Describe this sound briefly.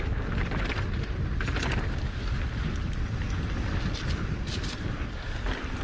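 Wind buffeting the camera microphone and knobby tyres rolling over a wet dirt trail during a fast mountain bike descent: a steady low rumble, broken by scattered knocks and rattles from the bike.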